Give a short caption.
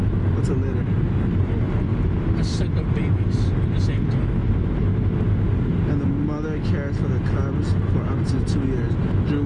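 Steady road and engine noise of a car driving at speed, heard from inside the cabin as a continuous low rumble.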